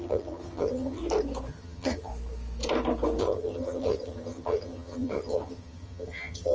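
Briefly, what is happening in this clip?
Bernina 770 QE sewing machine running a straight stitch through wool appliqué at slow, changing speed: a faint hum that rises and falls in pitch, with scattered light clicks.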